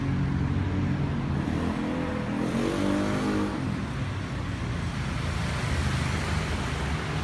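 A motor vehicle engine running close by over a steady hiss of street traffic. Its pitch rises briefly from about two seconds in, as it speeds up, then falls back.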